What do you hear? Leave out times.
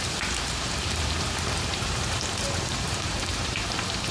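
Battered cauliflower pakoda deep-frying in hot oil in a steel pot.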